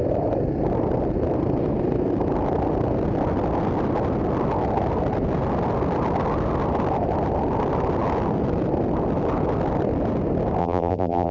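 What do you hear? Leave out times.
Motorcycle engine running steadily while riding, mixed with wind noise on the microphone.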